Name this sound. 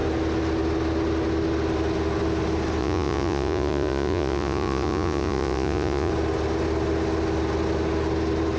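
tractor engine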